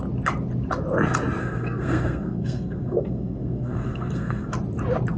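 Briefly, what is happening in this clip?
Close-up chewing and mouth sounds of a person eating a chocolate-glazed eclair, with several louder bites and smacks scattered through, over a steady low hum.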